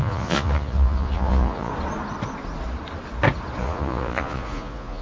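A few faint, sharp clicks and taps from a small printed circuit board and soldering tools being handled on a wooden board, over a faint low hum.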